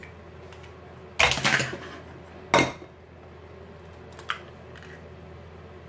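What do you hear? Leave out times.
Short clusters of glassy clinks and knocks on glass mixing bowls as a wire whisk is tapped against a bowl and eggs are cracked on a bowl's rim. There are three main bursts of a few sharp knocks each, some with a short ring, and a single click later on.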